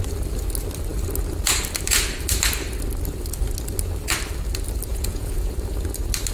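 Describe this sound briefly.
Campfire burning with a steady low rumble, broken by about a dozen sharp, irregular crackles and pops from the burning wood.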